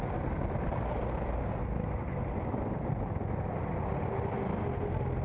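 Steady wind rush buffeting the microphone of a camera mounted on a moving motorcycle, with the motorcycle's engine and surrounding traffic underneath.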